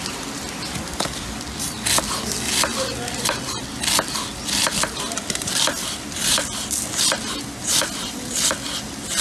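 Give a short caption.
Chef's knife slicing an onion on a wooden cutting board.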